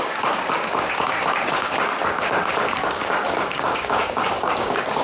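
Audience applauding, many hands clapping irregularly.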